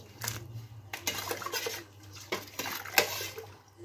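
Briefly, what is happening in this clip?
A metal ladle clinking against a stainless-steel pot while harira broth is ladled out, with liquid sloshing and dripping.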